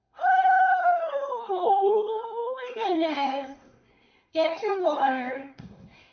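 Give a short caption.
A woman's voice talking and calling out in bursts.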